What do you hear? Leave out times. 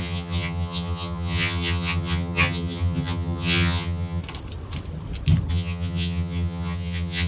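Spatula stirring and mashing softened butter, sugar, oil and milk in a bowl: faint, irregular squishing and scraping with a few louder knocks against the bowl.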